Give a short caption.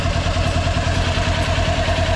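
Kawasaki motorcycle engine running at a steady, even pace with a constant whine over a low rumble, as the bike works through a muddy puddle on a dirt track.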